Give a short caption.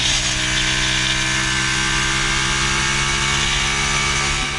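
Hyosung race motorcycle's V-twin engine at full throttle on track, its note rising as it revs through each gear and breaking briefly at several gear changes, with wind rushing over a chest-mounted camera.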